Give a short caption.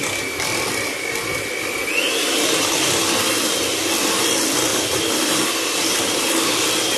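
Tefal electric hand mixer running, its beaters churning boiled potatoes into mash in a steel pot.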